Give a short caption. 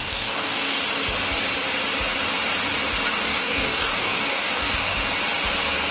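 Table saw running and cutting through a glued-up panel of mixed hardwood strips as it is fed slowly past the blade, a steady dense sawing noise.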